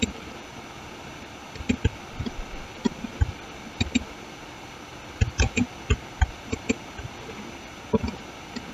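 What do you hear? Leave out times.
Computer mouse clicking: sharp clicks at irregular intervals, some singly and some in quick pairs or short runs.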